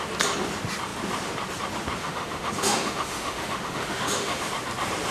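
Nursing mother dog panting steadily and quickly, with three short breathy hisses standing out.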